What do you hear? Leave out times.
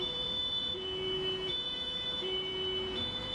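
German police two-tone siren (Martinshorn) sounding its alternating high-low tones.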